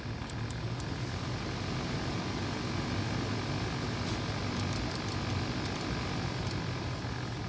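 Suzuki Grand Vitara heater blower motor and fan running with a steady hum and a strange, noisy drone rather than the usual cold-start squeal; the blower motor has play in its shaft.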